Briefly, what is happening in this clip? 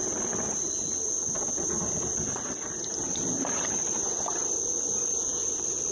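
A howler monkey troop roaring, a dense, rumbling chorus under two steady high-pitched insect drones. A canoe paddle splashes and drips in shallow water.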